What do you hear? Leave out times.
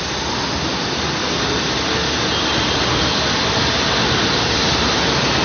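São Paulo Metro Line 1 train pulling out of the station and speeding up past the platform.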